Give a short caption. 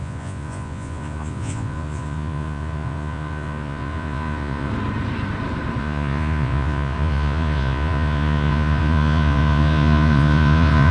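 Freight train approaching behind GE AC4400CW and AC45CCTE diesel locomotives.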